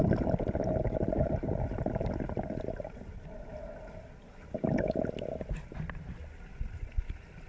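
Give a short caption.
Muffled underwater sound from a camera held below the surface: water rushing and gurgling over the microphone in loud spells, with a steady hum underneath.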